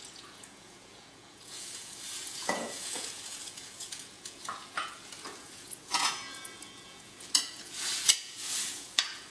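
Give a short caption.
A steel ladle scraping and clinking against a stainless steel kadhai as moong dal is stirred, over a steady sizzle.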